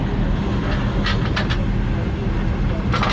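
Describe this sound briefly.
A truck engine idling steadily, a low hum, with a few short faint knocks or voices over it.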